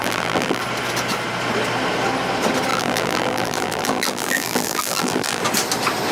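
Tourist road train driving along a street: its open carriages rattle and clatter with the engine running underneath. The low engine hum falls away about four seconds in, while the rattling goes on.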